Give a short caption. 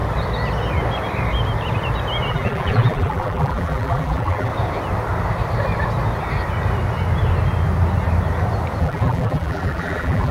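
Occasional bird calls.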